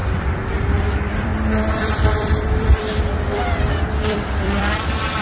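OMP Hobby M2 V2 electric RC helicopter lifting off and flying: a thin, buzzing whine from its motor and rotors that glides up and down in pitch as it climbs and manoeuvres. Wind rumbles on the microphone underneath.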